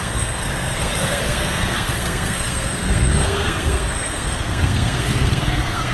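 Motor vehicle running on a road: a steady low rumble with road noise, swelling briefly about two and a half seconds in.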